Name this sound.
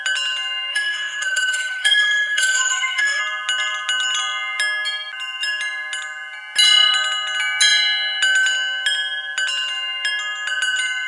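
chimes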